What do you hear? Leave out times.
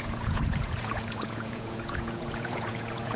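Small waves lapping and trickling against a pebble lakeshore.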